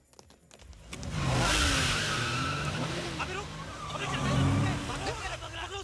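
Car engine revving hard with tyres screeching, starting about a second in and staying loud for several seconds before easing near the end.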